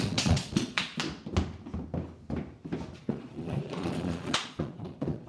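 A run of irregular knocks and bumps from a pair of sliding pocket doors being pulled open and pushed shut, mixed with quick footsteps on a wooden floor. The loudest knock comes about four and a half seconds in.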